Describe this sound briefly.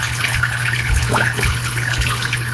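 Water splashing and trickling into an aquarium tub from the filter and pump circulation, with scattered drips and a steady low hum underneath.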